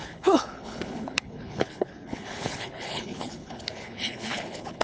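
Sneakers stepping and scuffing on sandstone, with sharp knocks of the phone being handled and a short vocal sound about half a second in. The sound cuts out briefly near the end.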